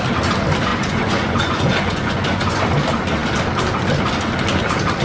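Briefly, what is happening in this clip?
Horizontal milling machine cutting a steel block with an arbor-mounted milling cutter.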